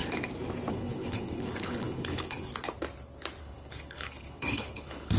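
Chopsticks and a metal spoon clinking and scraping against a ceramic bowl as noodles are mixed and eaten, with a scatter of sharp clinks, and a couple of dull thumps near the end.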